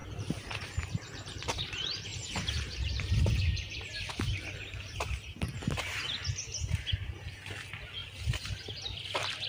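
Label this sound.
birds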